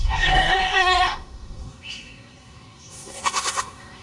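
A goat bleating: one long, wavering call of a little over a second. Near the end comes a shorter, higher and rougher sound.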